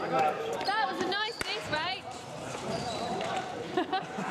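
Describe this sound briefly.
Trainers squeaking on a sports hall floor as players cut and change direction.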